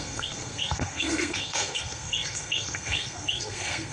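A bird chirping over and over, short falling chirps about three a second, faint. A single sharp click about a second in.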